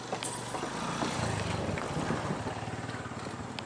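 A small motorcycle engine running as the bike rides across a wooden suspension bridge, its low hum swelling in the middle and easing off, with a few sharp knocks along the way.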